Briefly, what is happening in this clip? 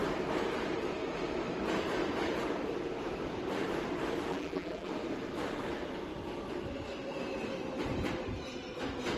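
An R143 subway train pulling out of the station.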